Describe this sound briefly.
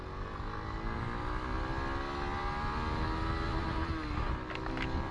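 Benelli BN 125's single-cylinder engine pulling hard.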